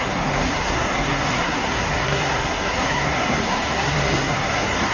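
Steady background noise with a low hum, picked up through the stage microphone, with no voice in it.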